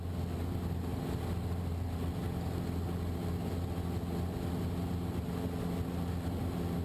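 Cessna 150's four-cylinder Continental O-200 engine and propeller at full takeoff power, mixture leaned for maximum RPM, a steady drone heard inside the cabin during the climb-out.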